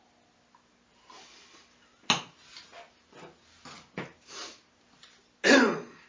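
A pint glass being handled against the mouth and a wooden bar top: a run of short smacks and knocks, about two or three a second, with one sharp knock of glass on wood. A louder, longer rough sound comes near the end.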